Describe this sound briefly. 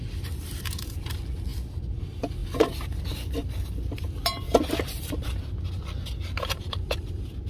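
Stainless steel bowls clinking and scraping against each other and a wooden feeding stand as they are handled. The knocks come in scattered clusters.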